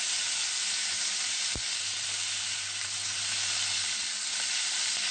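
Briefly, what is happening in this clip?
Paneer cubes, capsicum and onion frying in butter and oil in a pan, with a steady sizzle as they are stirred. There are a few sharp clicks from the spatula against the pan.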